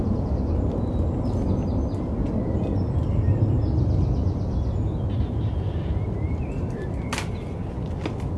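Outdoor ambience: a steady low rumble with small birds chirping and trilling. A sharp click comes about three quarters of the way through, with a fainter one shortly after.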